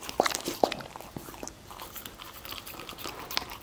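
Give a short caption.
A dog chewing and crunching mouthfuls of stir-fried meat, with a continuous, irregular run of sharp crunches, bites and mouth clicks.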